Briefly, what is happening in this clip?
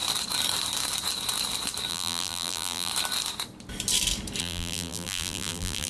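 Sesame seeds being crushed with a wooden pestle in a small bowl.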